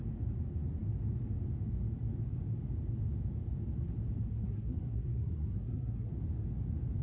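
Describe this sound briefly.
Airliner cabin noise during the descent to land: a steady low rumble of the engines and rushing air, heard from inside the passenger cabin.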